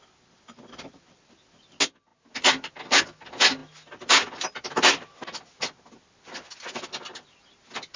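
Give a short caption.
Hand work on a vehicle in the workshop: scattered clicks, knocks and scraping as tools and metal parts are handled, coming in a few short busy flurries with quiet gaps between.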